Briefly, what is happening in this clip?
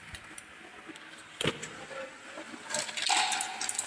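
Plastic toy truck being handled and moved by hand: scattered light clicks and knocks.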